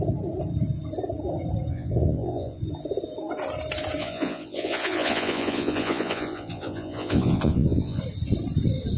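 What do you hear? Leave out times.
Domestic pigeons cooing, a low repeated rumbling coo from several birds on their perches.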